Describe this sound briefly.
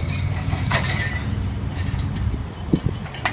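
Metal chain and snap hooks clinking and jangling as they are handled on a wire-mesh enclosure gate, in scattered clicks, over a steady low hum.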